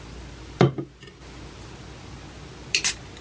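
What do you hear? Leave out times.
Aluminium drink can handled on a wooden desk.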